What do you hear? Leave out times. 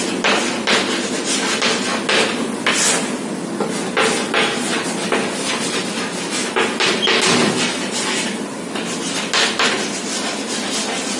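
Chalk tapping and scraping on a blackboard as words are written: an irregular run of short, sharp taps with brief scratchy strokes between them.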